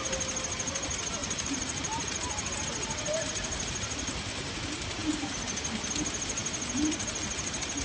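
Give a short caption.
Night insects chirping in a fast, even, high-pitched pulse throughout.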